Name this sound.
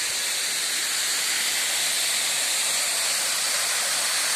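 waterfall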